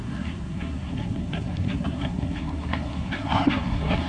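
Sand avalanching down a dune under running feet, giving a steady low booming drone (singing sand), with a quick patter of footfalls. One short, loud low sound comes near the end.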